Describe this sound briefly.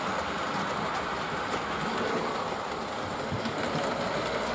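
Model trains running on the layout: motor whirr and wheels clicking steadily over the rail joints.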